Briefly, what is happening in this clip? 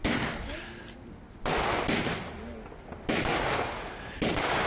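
Large fireworks bursting in quick succession.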